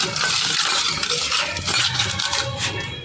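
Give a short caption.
Hands rubbing salt and turmeric into whole fish in a stainless-steel bowl.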